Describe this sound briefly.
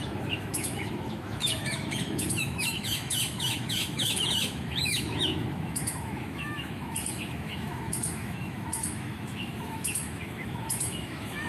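Outdoor birdsong: several birds chirping and calling.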